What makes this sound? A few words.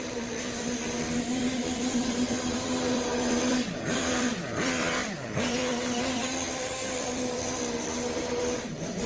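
nitro RC engine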